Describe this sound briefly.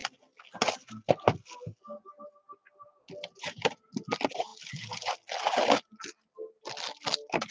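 Cardboard hobby box of Topps baseball cards being opened and its foil-wrapped packs pulled out and set down on a desk mat. The sound is an irregular run of crinkling, rustling and scraping.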